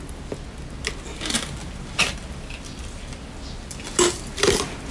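A few light clicks and taps spaced out over several seconds, the loudest pair about four seconds in.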